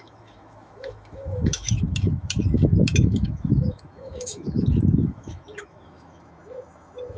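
A pigeon cooing several times, with sharp clicks of a fork and spoon in the bowl. Two louder stretches of low rumbling come about one and a half to three and a half seconds in and again around four and a half seconds in.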